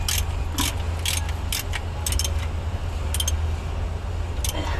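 Sharp metallic clicks from a wrench working the bolts of a diesel engine's fuel filter bracket. They come several in the first couple of seconds, then sparser, over a steady low hum.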